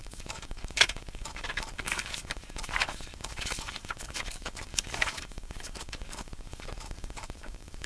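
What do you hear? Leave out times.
Sheets of paper being handled and slid over a table.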